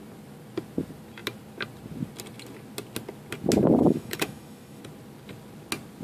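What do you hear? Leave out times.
Lock picks working the pins of an IFAM E-50 brass padlock: scattered, irregular sharp metallic clicks and ticks, with a few duller knocks from handling the lock.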